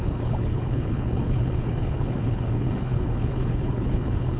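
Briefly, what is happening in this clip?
Steady low workshop background hum, a constant rumble with no distinct events.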